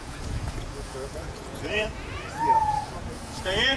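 Drawn-out, wordless shouts from onlookers, rising and falling in pitch, the loudest just before the end, as they react to a hammer throw.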